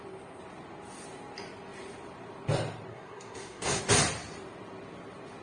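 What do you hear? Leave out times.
Knocks and clatter of kitchenware being handled at the stove.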